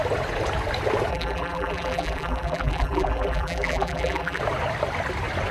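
Fast-flowing stream, water rushing steadily.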